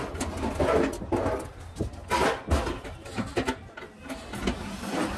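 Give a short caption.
Screwdriver scraping and clicking against a cast aluminium gas burner ring and the stainless steel stove top, in irregular short knocks and scrapes.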